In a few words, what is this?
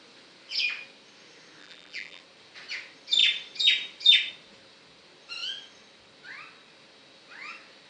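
animal calls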